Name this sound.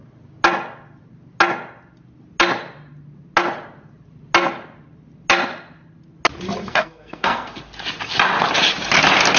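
roof tiles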